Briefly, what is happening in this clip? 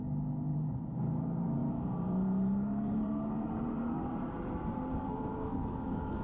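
Electric go-kart's simulated engine sound, a steady pitched hum over a low rumble.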